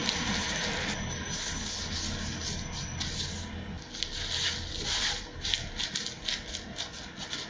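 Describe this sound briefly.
Dry roasted seaweed (gim) rustling and crinkling as hands roll it around a gimbap roll on a wooden cutting board.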